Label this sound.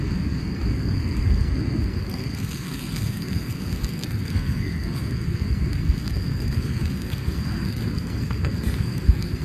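cricket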